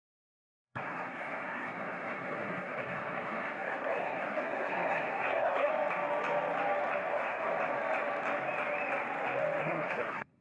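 Audience applauding, starting abruptly about half a second in and going on steadily, with voices calling out over the clapping in the middle.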